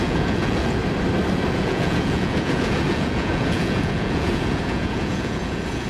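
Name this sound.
freight train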